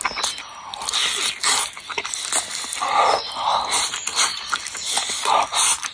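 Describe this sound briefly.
A person eating close up: wet chewing and slurping mouthfuls of tomato-sauced hamburger steak and rice, in short irregular bursts with lip smacks.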